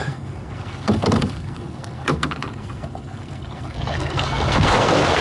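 Lake sturgeon splashing at the water's surface as it is held in the river by hand for release: a rush of churning water builds about four seconds in, with one heavy slap near the end. A few short faint knocks come before it.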